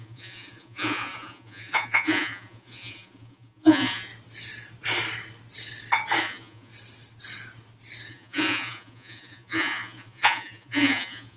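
A woman's heavy breathing and gasping from exertion, a hard breath roughly every second as she squats and raises a leg and her arms, with one sharper knock about three and a half seconds in. A low steady hum lies underneath.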